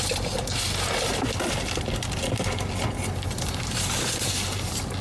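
Paper sandwich wrapper rustling and crinkling as a sandwich is unwrapped, with a few sharper crackles about one and a half and two and a half seconds in. A steady low hum runs underneath.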